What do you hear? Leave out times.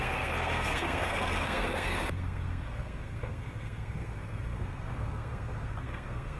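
Jeep Chief concept 4x4 crawling slowly over slickrock: engine running at low speed with tyre and rushing noise.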